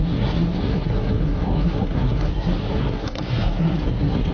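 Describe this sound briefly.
Steady road noise inside a moving car on wet pavement: tyres hissing on the wet road over a constant engine and drivetrain hum, with the windshield wipers running.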